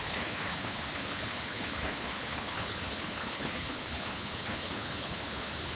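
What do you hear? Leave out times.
Steady rush of the Kuroyama Santaki waterfalls, the upper Odaki and lower Medaki falls.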